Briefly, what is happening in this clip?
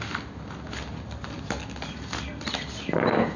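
Tarot cards being gathered up from a cloth-covered table: soft sliding and tapping of the cards.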